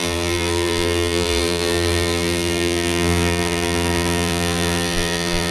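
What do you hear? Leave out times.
Impact wrench hammering in long runs, driving the bolt of a Lisle 34400 exhaust pipe expander to spread its dies inside a steel exhaust pipe.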